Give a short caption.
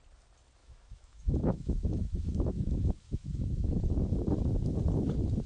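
Loud, irregular low rumbling bursts from a camera carried by someone walking through a grassy field: wind buffeting the microphone, mixed with footsteps and the brush of grass.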